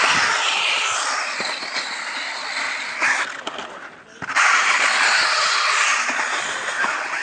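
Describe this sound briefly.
A 1/18-scale RC stadium truck's electric motor and gear drive whining, rising and falling in pitch with the throttle.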